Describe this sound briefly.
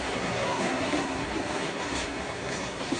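Freight train passing close by.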